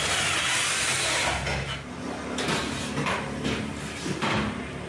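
A long PVC ceiling plank scraping as it is slid along the ceiling frame, followed by a few sharp plastic knocks as it is pushed into place against the neighbouring plank.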